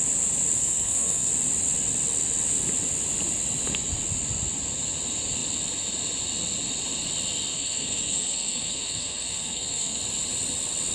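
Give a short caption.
Steady high-pitched insect drone.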